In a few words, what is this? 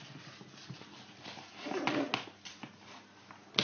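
dog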